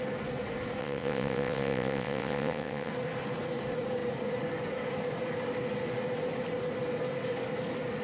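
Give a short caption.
Propane burner under a large boil pot running steadily: a loud, even rush of flame with a constant hum, the seasoned water at a boil.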